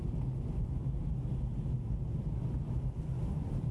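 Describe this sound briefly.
A car driving at a steady speed: a continuous low rumble of tyre and engine noise, with no distinct events.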